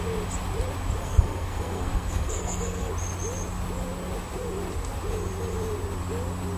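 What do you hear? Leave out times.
Low, steady rumble of a train drawing away, hauled by a Class 31 diesel.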